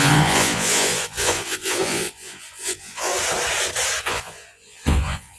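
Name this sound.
rubbing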